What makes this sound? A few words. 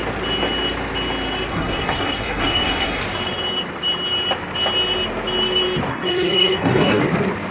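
reversing alarm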